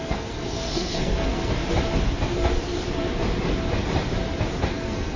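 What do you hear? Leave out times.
Tokyo Metro 7000 series electric train pulling out of the station and running past, its wheels clattering over rail joints, with a steady hum from the train.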